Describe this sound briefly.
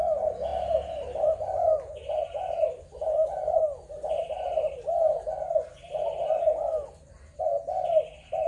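Spotted doves cooing over and over, one phrase following another almost without a break, the calls of more than one bird overlapping.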